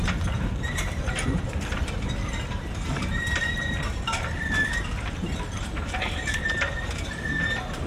Wannsee Berlin, marina, sailing boats, ringing rigs, a thunderstorm is approaching
(SD702, Audio Technica BP4025)